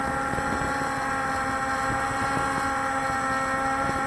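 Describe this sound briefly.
Walkera Scout X4 quadcopter's electric motors and propellers whining steadily, heard from its onboard camera with wind noise on the microphone.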